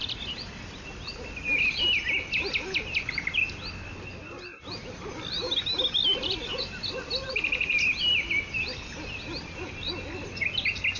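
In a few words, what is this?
bird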